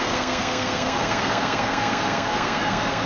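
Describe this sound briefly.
Steady hum of an idling farm vehicle's engine and cab fan under an even hiss.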